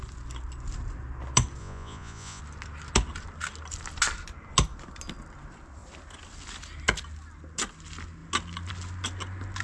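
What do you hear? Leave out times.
Hatchet chopping firewood.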